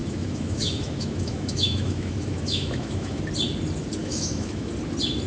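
Short high chirps repeating about once a second, each sliding down in pitch, over a low steady hum.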